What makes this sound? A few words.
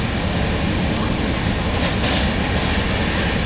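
train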